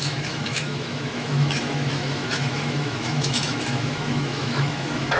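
Light clicks, scrapes and rubbing as a cloth wipes a milling vise's steel jaws and metal parts are handled in them, with a sharper metal clink near the end. A steady low machine hum runs underneath.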